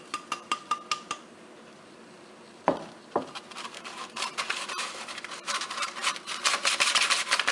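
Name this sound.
paper funnel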